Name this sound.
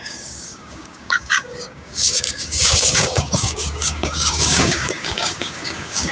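duck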